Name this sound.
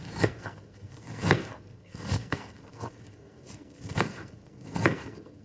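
knife chopping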